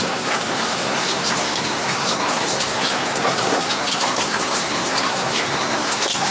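Steady rain falling, with many individual drops ticking close by and one louder drop a little before the end.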